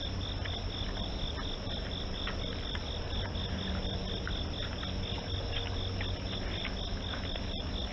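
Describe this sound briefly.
Night insect chorus.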